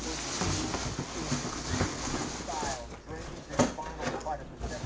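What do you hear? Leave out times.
Plastic wrapping crinkling and rustling steadily as a full-size football helmet is pulled from its box and unwrapped.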